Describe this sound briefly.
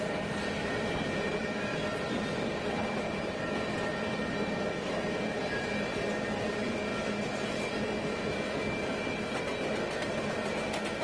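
Empty covered hopper cars of a grain train rolling past at track speed: a steady rumble of steel wheels on the rails, with faint steady ringing tones above it.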